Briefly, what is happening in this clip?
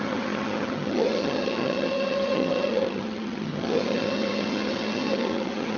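Anayak VH 1800 CNC bed milling machine running under power with a steady hum.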